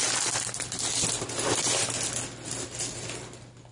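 Clear cellophane bags crinkling as they are handled, dying away about three seconds in.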